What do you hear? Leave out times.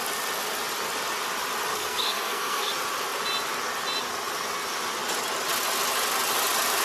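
Combine harvester running steadily, a dense mechanical noise.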